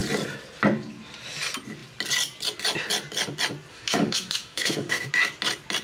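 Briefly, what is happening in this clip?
Stone pestle grinding fresh red chilies on a flat stone mortar (Indonesian ulekan and cobek), a fast run of gritty rubbing and scraping strokes.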